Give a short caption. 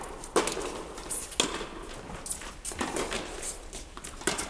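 A tennis rally: tennis balls struck by racquets, among them an extended 29-inch Yonex VCore Duel G, and bouncing on a hard court, with footsteps between the hits. The hits come as sharp cracks at uneven intervals, each echoing briefly in a large indoor hall.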